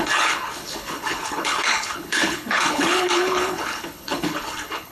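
A utensil stirring and scraping in the stainless-steel inner pot of an Instant Pot, with several sharp clinks of metal on metal, the loudest a bit under two seconds in.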